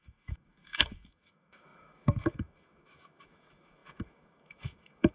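Irregular wooden knocks and taps from timber being worked with hand tools. There is a loud knock about a second in, a quick cluster of three or four knocks just after two seconds, and single knocks near the end.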